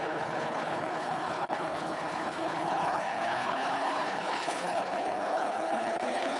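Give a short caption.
A stream of Porsche 911s going by one after another, their flat-six engines revving up in overlapping rising tones as each car pulls away.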